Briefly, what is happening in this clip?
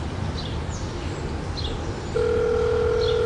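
Telephone ringback tone.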